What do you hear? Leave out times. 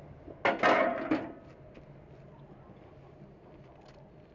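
Chicken and potatoes sizzling on a hot stone slab over a wood fire.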